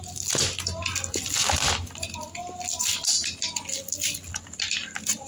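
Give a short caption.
Knife cutting kernels off a hard corn cob: a string of short scraping, tearing strokes.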